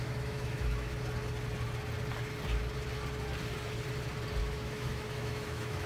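Gas station fuel pump running with a steady hum while gasoline is dispensed through the nozzle into a plastic jerry can, with a few brief low thumps.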